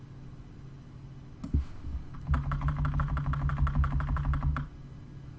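A single click about one and a half seconds in, then a quick, even run of small clicks, about nine a second, lasting about two seconds, with a low hum alongside: the computer's controls being worked while editing a 3D model.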